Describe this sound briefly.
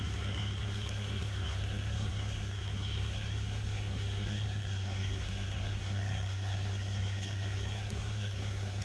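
A vehicle's engine droning steadily while driving, with no revving, and a few faint clicks over it.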